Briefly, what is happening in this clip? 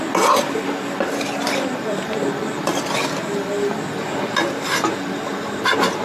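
Metal spoon stirring chicken pieces in a metal kadhai, mixing in spice powders.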